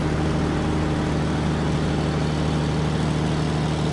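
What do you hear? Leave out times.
Large truck engine running steadily under way.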